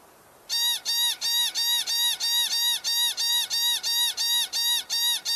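Pika calling in a rapid series of short, high calls, about four a second, starting about half a second in. It is a warning call telling other pikas that this patch is taken.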